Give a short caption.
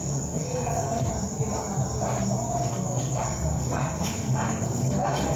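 Background noise with no speech: a steady high-pitched tone or chirring, a low hum, and scattered light knocks and clicks.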